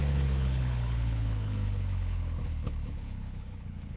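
BMW R 1250 RT's 1254 cc boxer twin breathing through an HP Sports silencer, its revs falling away after a blip of the throttle and settling over about three seconds into a lumpy idle.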